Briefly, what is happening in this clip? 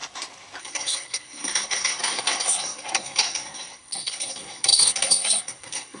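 A few sharp clinks and knocks of parts being handled.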